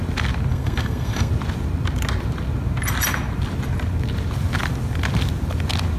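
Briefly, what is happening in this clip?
Scattered footsteps and light clicks over a steady low hum.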